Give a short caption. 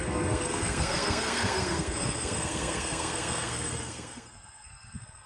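Quadcopter's electric motors and propellers buzzing in flight, the pitch gliding up and down as the motor speeds change.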